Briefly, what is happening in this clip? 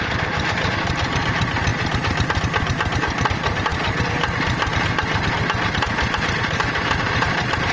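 Single-cylinder Yanmar diesel engine of a Quick G1000 two-wheel hand tractor running steadily under load, its cage wheels and levelling board churning through a flooded rice paddy.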